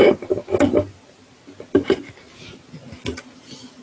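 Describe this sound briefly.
Handling noise from a hand working close to the microphone: several short, sharp clicks and knocks.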